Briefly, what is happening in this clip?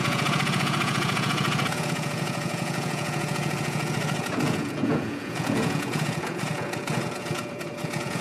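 Industrial sewing machine stitching a leather boot upper and its insulated lining, running in stretches.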